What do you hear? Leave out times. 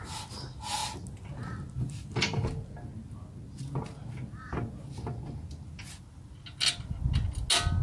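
Irregular metallic clicks and knocks of a steel steering knuckle and hub being handled and fitted onto new ball joint studs.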